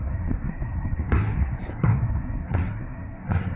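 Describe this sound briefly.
A basketball bouncing on a paved outdoor court during a pickup game: irregular sharp dribbles and bounces, with players' voices calling out now and then.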